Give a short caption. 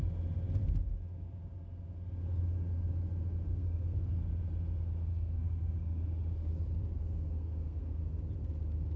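Steady low rumble of a car driving along, engine and tyres on the asphalt, heard from inside the moving car.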